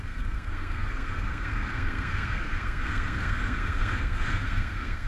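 Wind rumbling steadily on the microphone, mixed with the hiss of Head alpine skis sliding over soft snow during a downhill run; the hiss swells in the middle.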